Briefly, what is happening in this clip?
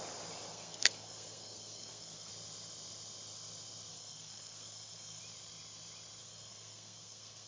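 Ruger Redhawk revolver firing .44 Magnum rounds.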